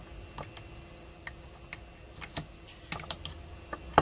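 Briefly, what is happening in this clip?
Steel gearbox parts of an AM6 engine clicking and tapping against each other as the selector drum and a selector fork are worked into place among the gears in the crankcase: irregular sharp clicks.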